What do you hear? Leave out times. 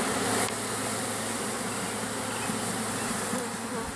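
Many honey bees buzzing steadily around an open hive just after a package of bees has been poured in, with two light knocks as the wooden hive cover is set on top.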